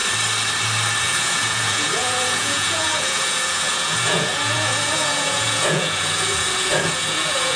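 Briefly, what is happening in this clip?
Pannier tank steam locomotive with a steady hiss of steam while standing.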